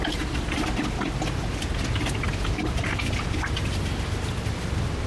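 Sponge soaked in wet clay slurry being squeezed by hand: faint, irregular soft wet clicks and squelches.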